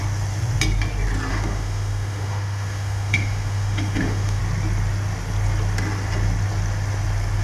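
Rice-flour ring murukku deep-frying in hot oil with a steady sizzle, while a perforated steel ladle stirs and turns them. There are a couple of sharp clicks about half a second in and again about three seconds in. The frying has settled to the stage where the rings are cooked and ready to turn.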